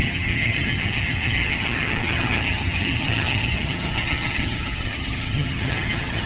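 Freight train of container flatcars loaded with trash containers rolling past, a steady rumble of steel wheels on the rails with a hiss above it.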